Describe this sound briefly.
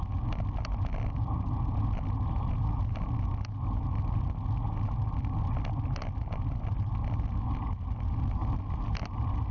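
Heavy wind rush buffeting the microphone of a camera on a road bike moving at race speed, with scattered sharp clicks and ticks.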